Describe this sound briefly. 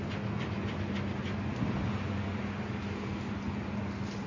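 A steady low hum over a continuous wash of noise, with faint scattered crackling ticks from a wood fire burning in a small metal grill.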